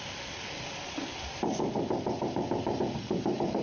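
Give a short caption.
Hand-held power tool working on stone.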